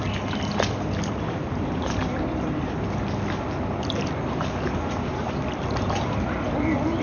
Zürich, Mythenquai, Schweiz - Sonntag morgen
Kleine Wellen, Lienenflugzeug, Kinder, Eltern, Kirchengeläut.